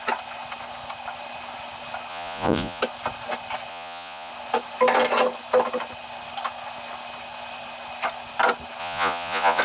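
Scattered knocks and clatter, about a dozen short hits at uneven intervals, some ringing briefly, over a faint steady hum.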